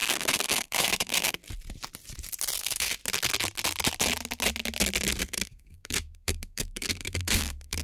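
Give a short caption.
Hook-and-loop (Velcro) circles, a black loop side and a red hook side, being peeled apart and pressed together close to the microphone: crunchy, crackling rips in long stretches with a few brief pauses between.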